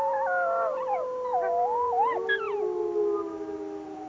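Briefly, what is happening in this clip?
Wolves howling together: several long howls overlap at different pitches, a higher wavering one over a lower one that slides slowly downward. A young wolf pup is among the howlers.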